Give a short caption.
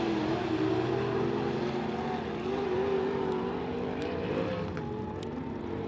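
Dirt modified race cars' engines running hard around a dirt oval, their pitch rising and falling as they accelerate and lift through the turns.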